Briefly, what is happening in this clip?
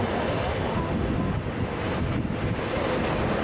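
Boeing 737-800 airliner's CFM56-7B turbofan engines running as it rolls down the runway for takeoff: a steady jet noise.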